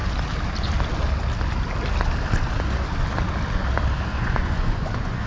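Outdoor ambience: a steady low rumble with a few scattered light ticks, and faint high bird chirps right at the start.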